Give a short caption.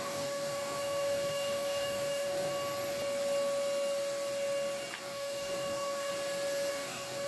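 Vacuum cleaner running steadily, a high motor whine over a rushing hiss, as its floor brush is pushed over carpet.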